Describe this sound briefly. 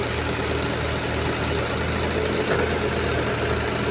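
Diesel farm tractor engines running steadily under heavy load, pulling a trolley piled high with sugarcane.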